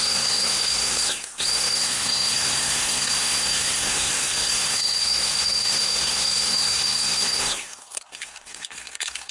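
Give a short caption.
Die grinder with a wire brush wheel running at a steady high whine with a hiss, stripping paint from a drill press head casting.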